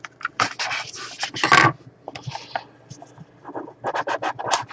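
A blade slitting the seal on a small cardboard trading-card box, then the box being opened and handled: scattered scrapes and rustles, the loudest a short rasp a bit under two seconds in, with a quick run of small scrapes and taps near the end.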